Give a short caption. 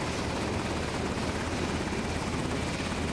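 Black Hawk helicopter running steadily on the deck just after landing.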